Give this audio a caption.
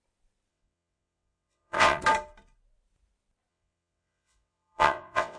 Me dropping a wooden batten on my driveway at various heights. I did it around 21:30 so there would be no traffic or bird noises etc. Nice clean sound.
If not, that's fine ๐Ÿ˜Š
The more the merrier. Thanks